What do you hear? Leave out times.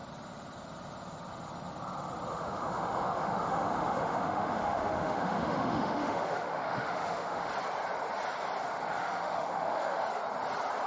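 EP09 electric locomotive and PKP Intercity coaches passing through the station on the rails.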